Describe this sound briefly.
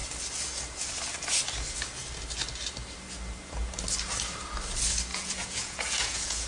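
A square sheet of origami paper being folded by hand, its corners brought to the centre and the creases pressed flat with the fingers. It makes faint, scattered rustling and scraping.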